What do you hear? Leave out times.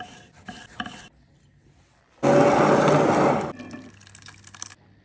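A spoon stirring chopped tomatoes and peppers in a stainless steel saucepan.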